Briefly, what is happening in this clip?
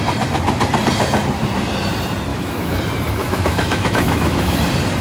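Double-stack intermodal freight cars rolling past close by, steel wheels clattering and rumbling over the rail joints with some wheel squeal.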